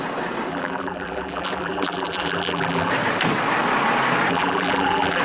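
Car door slamming shut about halfway through, after a few light clicks and rustles of a passenger climbing in. After it the car's running noise grows louder as it pulls away.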